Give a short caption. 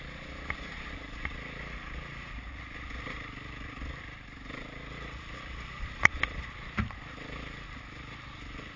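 KTM 690 Enduro's single-cylinder engine running while the bike rides a rough dirt trail, under a steady rush of noise.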